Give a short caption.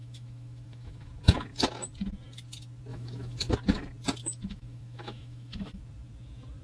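Small plastic toy-train parts handled by hand.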